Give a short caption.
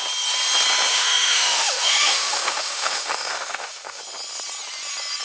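Compact track loader clearing snow, its engine sped up with the time lapse into a high-pitched mechanical buzz with rapid clatter.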